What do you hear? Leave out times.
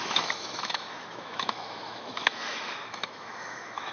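Slalom skis carving on hard-packed snow, the edges scraping in a quick rhythm of turns, with sharp clacks as the skier knocks the slalom gate poles aside.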